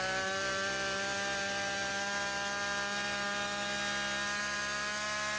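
Backpack brush cutter's small petrol engine running flat out, a steady high-pitched whine that creeps slightly higher. The throttle is not opened: after a home carburettor repair the engine races to maximum RPM on its own and smokes from overheating.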